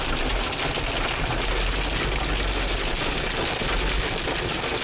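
Hail and heavy rain hitting a truck, a dense rattle of small impacts, over the low steady running of the truck's engine.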